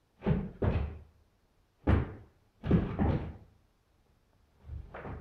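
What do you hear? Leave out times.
Pit bull puppy barking at its reflection in a mirror.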